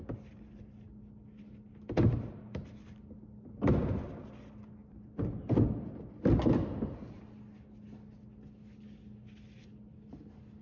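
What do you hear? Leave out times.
Plastic skid plate panels under a Yamaha YXZ1000R being pushed, flexed and knocked into their overlapping fit by hand: a series of irregular thunks and knocks.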